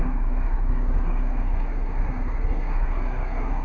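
Steady low rumble and hiss of outdoor background noise, even throughout with no distinct events.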